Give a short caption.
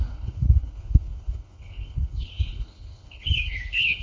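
Wild songbirds calling: scattered short chirps.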